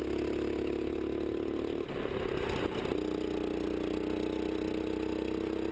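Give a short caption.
Sodi rental kart engine heard close from onboard, droning steadily at racing speed. Its pitch drops and climbs slowly as the kart slows for corners and accelerates out.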